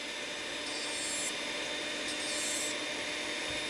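Foredom flexible-shaft rotary tool running with a steady whine while its abrasive wheel grinds the tooth edges of a steel Muncie 4-speed gear, two short scratching passes about a second apart, deburring and dressing the teeth.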